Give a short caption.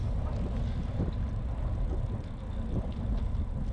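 Steady low rumble of wind and road noise on the microphone of a moving bicycle, with traffic sounds.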